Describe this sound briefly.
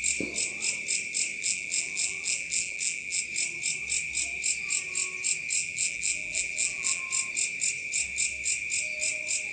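Night insects calling together. One keeps up a steady, unbroken high trill throughout.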